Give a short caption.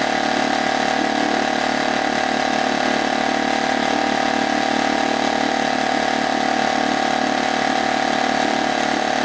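HDX F 2.6 BMS four-stroke outboard motor running steadily in a water test barrel, with no change in speed.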